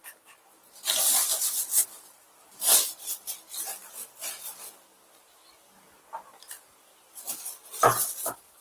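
Tissue paper being crumpled and rustled in the hands, with light knocks of a glass and ceramic plate on a countertop; a sharper knock comes about seven and a half seconds in.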